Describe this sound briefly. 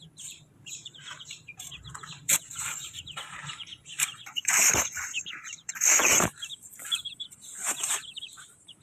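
Young chicks pecking and scratching in loose dirt, with scattered scratching and rustling sounds, faint short peeps and a few sharp clicks.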